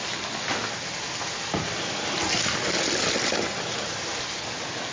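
Hot cooking water poured off a steel pot of boiled lasagne sheets into a stainless-steel sink, splashing loudest for about a second in the middle, with a single knock just before. Underneath, a steady sizzle from vegetables frying in a pan.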